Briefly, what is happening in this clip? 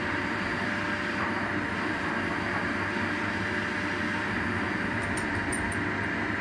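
Canister vacuum cleaner running steadily, a constant rush of air with a faint motor whine, its hose being drawn over a dog's coat.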